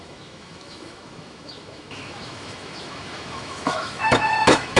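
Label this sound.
cleaver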